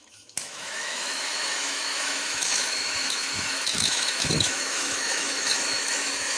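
Electric hand mixer switched on about half a second in and running steadily, its beaters whipping cream and icing sugar in a steel bowl for icing, with the beaters knocking against the bowl now and then.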